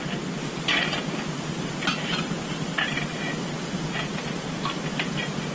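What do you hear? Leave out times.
Light clinks and knocks of small hard objects being handled, like cookware or utensils.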